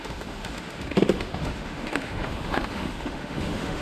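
Mountain bike rolling over a rough dirt trail: a steady rumble of wind on the microphone and tyres on the ground, with a few sharp rattles and knocks from the bike going over bumps.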